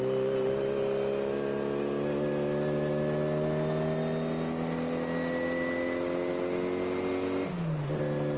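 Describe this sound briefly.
Tuned classic Mini's A-series four-cylinder engine heard from inside the car, revving hard under acceleration: long, slowly rising pulls in gear.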